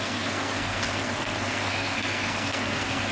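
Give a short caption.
Daikon radish steak slices sizzling steadily in a frying pan, with a few sharp clicks as chopsticks turn the slices against the pan.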